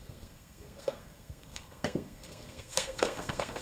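A few light clicks and scrapes of a rotary cutter and acrylic ruler trimming fabric and foundation paper on a cutting mat. Near the end come denser rustling and crinkling as the paper and fabric are handled and folded.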